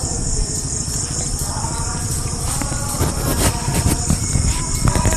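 Steady high-pitched insect drone, with a few faint metallic clicks as a wrench tightens the adjuster locknut on a steering gearbox.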